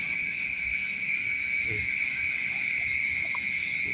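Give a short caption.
Night insects chirring without a break: one shrill steady tone with fainter higher ones above it. Faint, scattered low murmurs and rustles sit underneath.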